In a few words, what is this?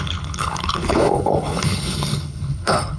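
tabletop knocks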